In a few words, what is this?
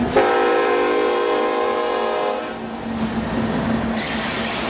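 train horn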